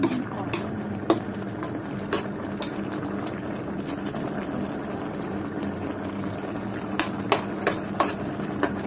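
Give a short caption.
Metal ladle stirring a simmering pork-and-greens stew in a metal wok, knocking and scraping against the pan in scattered clinks.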